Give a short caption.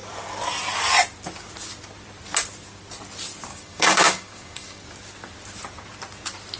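A knife slitting an aspidistra leaf lengthwise into strips: two long drawn cutting strokes.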